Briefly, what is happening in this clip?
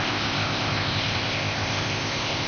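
Fairchild Metroliner's twin Garrett TPE331 turboprop engines running at taxi power: a loud, steady low propeller drone.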